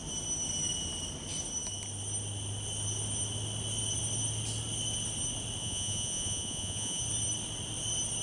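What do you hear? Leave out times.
Insects keep up a steady, high-pitched drone.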